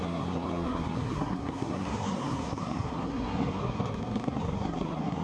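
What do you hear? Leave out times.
Go-kart engine heard close up from the driver's seat, running hard for a lap.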